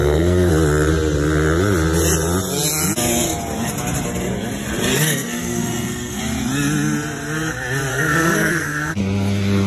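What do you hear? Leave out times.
Motocross dirt bike engine revving up and down as the rider accelerates and shifts, its pitch rising and falling again and again.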